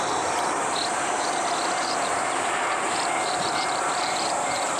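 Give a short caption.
Steady outdoor background hiss with insects chirping on and off in short high bursts.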